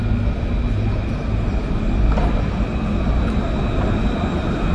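Low-floor electric tram (Alstom Citadis) approaching along street track: a steady low rumble with a thin, steady high whine above it.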